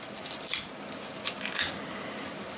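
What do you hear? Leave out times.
Sharp snip-like clicks from handling an opened lithium-ion battery pack of 18650 cells with nickel strip connectors.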